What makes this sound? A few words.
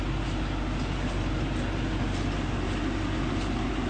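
truck engine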